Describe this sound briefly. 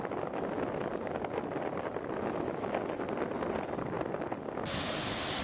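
Rough surf breaking on a beach, a steady rushing wash, with wind buffeting the microphone.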